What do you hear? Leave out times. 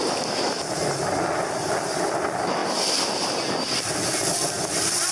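A river tour boat under way: a steady rush of motor and water noise, with wind on the microphone.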